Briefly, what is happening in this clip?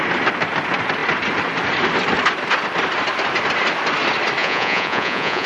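Wooden roller coaster train rattling along its track with a steady rapid clatter of clacks as it is carried up the lift hill.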